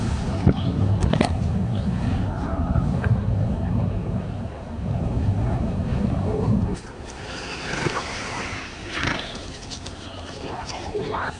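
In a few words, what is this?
wind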